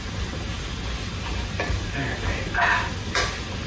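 Wooden spatula stirring mushrooms in a stainless steel sauté pan: quiet scraping with a few light clicks against the pan, the sharpest one about three and a half seconds in.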